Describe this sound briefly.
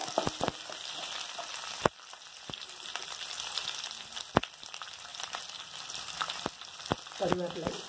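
Sliced onions frying in hot oil in a stainless steel kadai, a steady sizzle as they are stirred with a wooden spatula, with scattered sharp clicks and knocks throughout.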